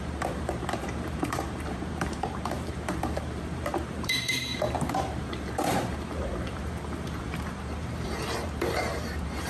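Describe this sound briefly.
Steel ladle clanking against a large aluminium cooking pot while yogurt-and-onion paste is scraped into chicken qorma.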